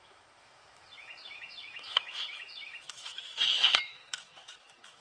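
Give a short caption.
Close rustling of leaves and twigs, with scattered knocks and clicks as the camera is handled and pushed through tree branches.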